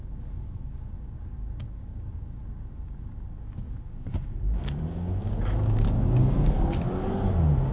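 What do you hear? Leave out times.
Two cars' engines, the Mercedes E280 CDI's V6 diesel and the Audi A4's 2.0 TFSI turbo four, accelerating at full throttle from a standstill, heard overlaid from inside the cabins.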